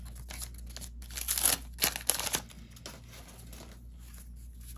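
Wax-paper wrapper of a 1991 Fleer basketball card pack being torn open and crinkled. It comes in a few short crackling bursts from about a second and a half to two and a half seconds in, then fades to faint handling.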